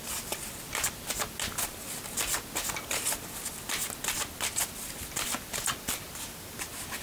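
A deck of oracle cards being shuffled by hand: a quiet, irregular string of soft card slaps and clicks.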